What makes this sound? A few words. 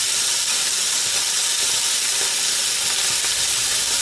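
frying meat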